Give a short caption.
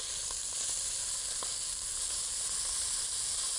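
Lamb searing in hot fat in a heavy pot: a steady sizzle, with a few light clicks of metal tongs against the pot as the pieces are turned.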